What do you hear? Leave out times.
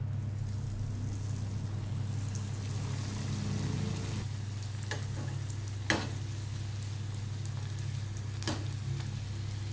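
Potato-stuffed wheat-flour rolls deep-frying in hot oil in an iron kadhai.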